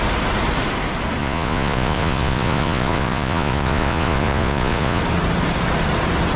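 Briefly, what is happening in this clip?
Light rain dripping on concrete close by, over a steady rumble and hiss of busy traffic on wet roads below.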